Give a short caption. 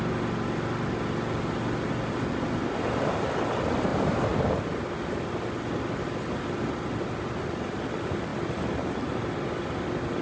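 Go Devil surface-drive mud motor running steadily under way, pushing the boat across open water.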